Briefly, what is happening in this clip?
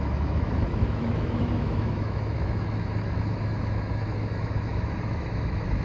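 Scania S450 truck's 13-litre six-cylinder diesel engine idling steadily.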